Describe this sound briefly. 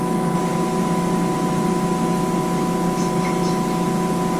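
Steady electrical hum made of several fixed tones over a low even hiss.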